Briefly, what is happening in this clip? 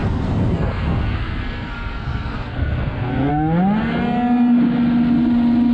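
Tuned two-stroke racing scooter engine at full throttle, heard onboard over wind rush.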